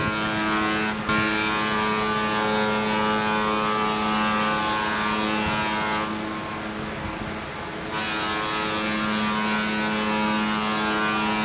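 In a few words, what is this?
ship horn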